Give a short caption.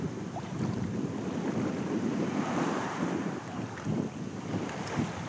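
Wind buffeting the microphone over small waves lapping on a sandy shore.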